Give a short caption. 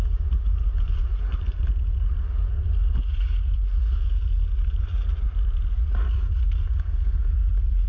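Steady, loud rumble of wind buffeting a wing-mounted camera's microphone and skate blades running over clear lake ice during a fast wing-skating run.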